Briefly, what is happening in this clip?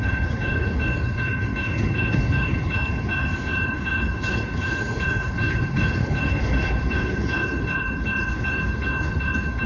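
Double-stack intermodal train's well cars rolling past: a steady low rumble of wheels on rail.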